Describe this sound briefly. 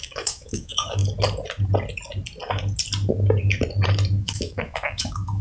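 Close-up mouth sounds of someone chewing gummy candy: soft, irregular wet smacks and clicks.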